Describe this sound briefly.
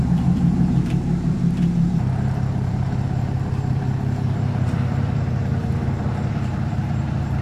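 Dually pickup truck's engine running at low speed while turning with a gooseneck trailer hitched, its note stepping louder and quieter a few times.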